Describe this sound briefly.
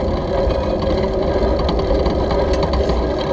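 Bicycle riding over brick paving, heard from a handlebar-mounted GoPro Hero 3+: a steady low rumble with a fast rattle from the bike and its camera mount.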